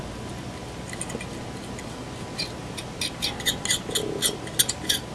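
Small metal spatula ticking and scraping faintly against a ceramic pitcher's broken spout as epoxy putty is pressed into a crack. A few light ticks at first, then a quick run of sharp ticks from about halfway in.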